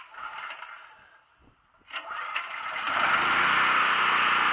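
Brand-new Sportsman 4000-watt propane generator's 7 HP four-stroke engine being cranked twice on its first start: it catches on the second crank about two seconds in and settles into a steady run.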